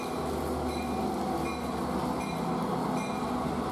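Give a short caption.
Tri-Rail diesel-electric commuter locomotive pulling into the station and stopping.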